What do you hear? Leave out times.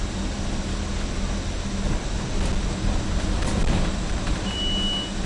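Scania OmniCity double-decker bus heard from on board: steady diesel engine hum and road noise while driving.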